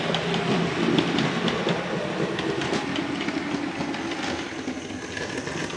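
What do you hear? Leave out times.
Model G5 tank locomotive running on the track with three coaches in tow, climbing a gradient with ballast added to its body for traction. It makes a steady hissing running noise.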